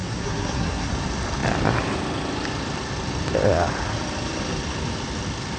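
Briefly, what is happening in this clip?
Honda Grand Astrea motorcycle's small single-cylinder four-stroke engine running steadily while being ridden, heard from the rider's position.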